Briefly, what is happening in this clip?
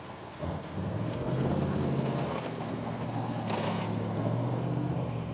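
1978 Ford F-250's 351M V8 revving up and down over and over as the truck spins its tyres through mud.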